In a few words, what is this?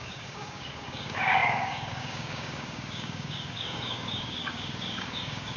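animal call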